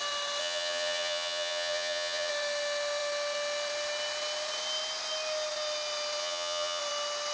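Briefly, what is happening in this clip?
Handheld electric router running at full speed with a steady high whine, its small bit cutting a shallow groove about 3 mm deep along a carving outline in wood. The pitch wavers slightly now and then as the cut loads the motor.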